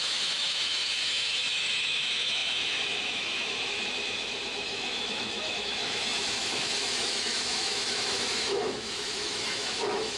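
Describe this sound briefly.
Steam hissing loudly in the cab of the 4-4-0 steam locomotive Reno.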